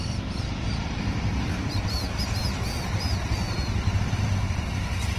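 Several Royal Enfield Himalayan single-cylinder motorcycle engines idling together in a steady low rumble.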